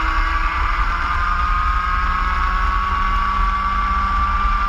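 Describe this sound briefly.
Racing kart's engine driven hard around a circuit.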